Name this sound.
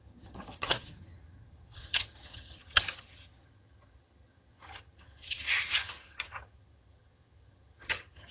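notebook pages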